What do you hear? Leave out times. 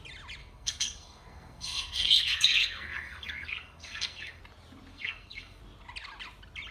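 A flock of budgerigars chirping and squawking in an aviary: many short, high calls from several birds overlapping.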